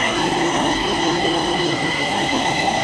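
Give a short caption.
A Stockholm metro train arriving at a station platform.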